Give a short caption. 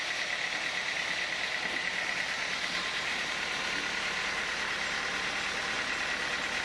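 Band sawmill running steadily without cutting: the drive and spinning blade keep up an even mechanical drone with a high whine.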